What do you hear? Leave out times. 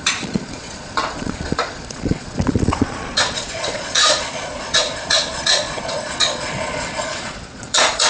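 A big whisk stirring sugar into cognac in a hot pot, clicking against the pot in several quick runs of strokes.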